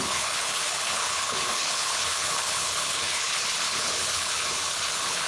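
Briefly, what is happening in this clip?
Chopped mustard greens frying in an uncovered pan.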